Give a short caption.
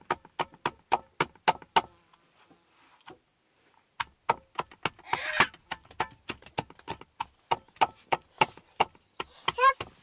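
Fast, steady chopping.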